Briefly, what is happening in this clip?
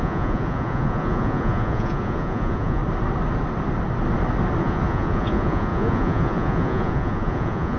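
Steady road and tyre noise with the engine of a car cruising at about 58–59 mph on the highway, heard from inside the cabin.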